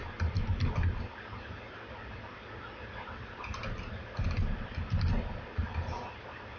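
Typing on a computer keyboard: two quick runs of keystrokes with a pause of about two seconds between them.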